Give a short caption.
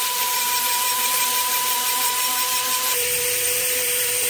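An electric power tool running steadily, its motor whine changing pitch at several abrupt cuts.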